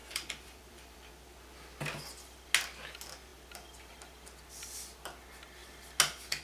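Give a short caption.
Plastic channel covers being pressed and snapped into the slots of aluminium V-slot extrusion: a string of sharp, irregular clicks.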